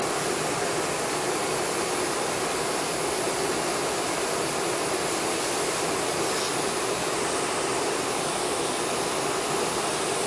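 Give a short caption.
Cabin noise inside a Boeing 747 on the ground, heard from a window seat over the wing: the jet engines run steadily at low power, an even rush with a faint steady hum, neither rising nor falling.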